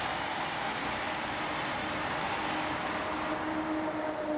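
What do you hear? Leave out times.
Steady roar of city road traffic mixed with a diesel-hauled commuter train rolling along an elevated line.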